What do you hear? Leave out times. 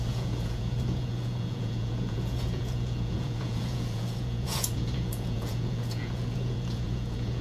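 A steady low hum with a few faint light clicks.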